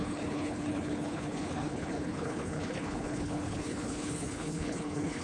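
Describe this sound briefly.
Plastic film washing and recycling line running: a steady mechanical din of motors and washers, with the blower of the drying pipe blowing washed film flakes into the silo.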